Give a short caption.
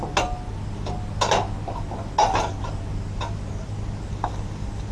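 A handful of sharp metal clinks and clicks from the steel frame of a QuickJack scissor lift being worked by hand as it is readied to lower, each with a brief metallic ring.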